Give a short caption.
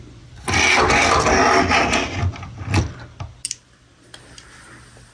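Glass marbles rolling and clattering down a wavy-grooved wooden slope, with sharp clicks as they knock together. The rolling comes in several runs.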